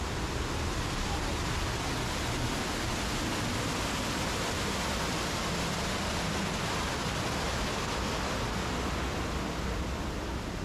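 Waterfall rushing steadily and evenly, with no breaks.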